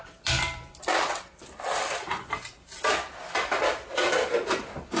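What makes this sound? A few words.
ice cubes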